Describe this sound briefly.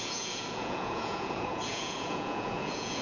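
New York City Subway train running along the platform, a loud steady rumble with high wheel squeal.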